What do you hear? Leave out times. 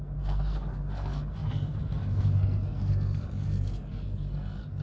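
Steady low rumble of a Doppelmayr three-seat chairlift in motion.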